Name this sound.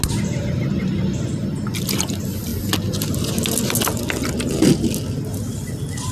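playing cards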